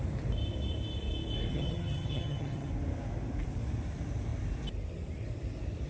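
Steady low outdoor rumble, like background traffic, with a high thin tone lasting about two seconds near the start and a sharp click about four and a half seconds in.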